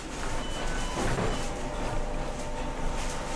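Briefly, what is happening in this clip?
Fast-food restaurant background.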